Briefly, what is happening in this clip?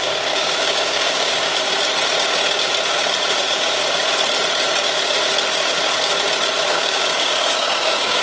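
Mill-drill running an end mill in a Jacob's chuck, cutting a polypropylene block with a steady, dense whirr.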